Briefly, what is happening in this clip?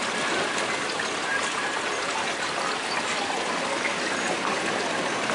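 Steady trickling of running water, with small scattered ticks.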